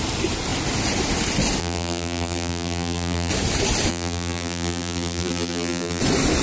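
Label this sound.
lake waves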